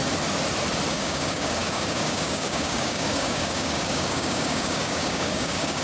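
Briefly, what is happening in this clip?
Waterfall cascading over boulders: a steady, unbroken rush of white water, even from low to high pitch.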